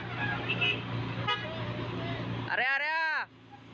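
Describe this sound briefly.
Heavy diesel lifting machinery running steadily.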